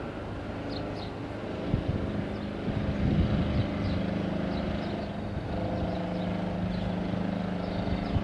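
Steady engine hum of a vehicle idling, with small birds chirping now and then.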